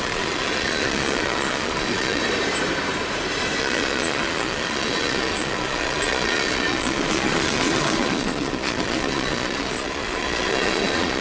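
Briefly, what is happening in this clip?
Freight train passing.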